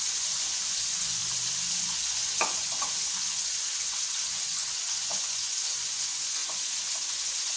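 Flour-coated catfish frying in hot oil in a pan: a steady sizzling hiss with scattered faint pops and one sharper click about two seconds in. The crispy flour coating keeps the oil from spattering much.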